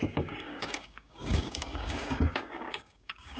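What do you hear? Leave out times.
Hands handling small satellite speakers and their cables.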